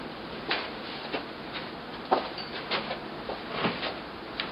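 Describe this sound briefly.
A few short, soft clicks and rustles in a quiet room.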